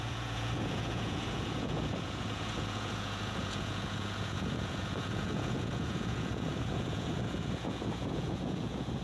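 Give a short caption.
Jeep engine running at a steady hum while riding along a road.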